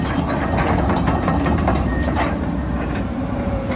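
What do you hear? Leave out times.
Komatsu PC240LC hydraulic excavator's diesel engine running under load as its grapple tears into a building's roof and walls, with repeated crashes and clatter of breaking debris.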